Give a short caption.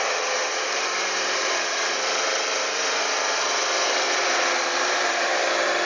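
Bobcat S130 skid-steer loader's diesel engine running steadily at high revs as the machine manoeuvres.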